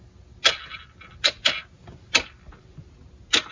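Sharp clicks of hard plastic, about six at uneven intervals, as the toy dinosaur egg's shell and latch are worked by hand to try to release it.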